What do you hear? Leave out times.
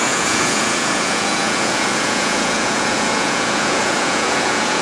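Steady running noise heard inside an R46 subway car: a continuous rumble and hiss from the wheels and running gear.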